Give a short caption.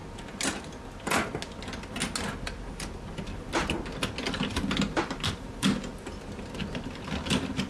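Lego Technic plastic parts clicking and snapping as hands fit and press panels and track pieces onto a model tank's hull, with irregular sharp clicks and lighter rattling in between.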